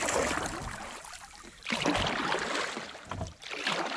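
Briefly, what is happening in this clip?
A kayak being scooted and paddled over a log obstacle.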